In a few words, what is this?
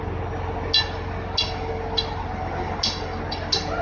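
metal strikes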